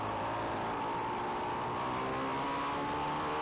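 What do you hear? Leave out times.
Mondial motorcycle engine running under way, with wind rushing over the microphone.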